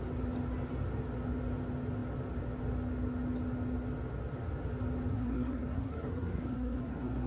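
Steady low mechanical hum and rumble, like a fan or appliance running, with a constant tone that drops out briefly about halfway through.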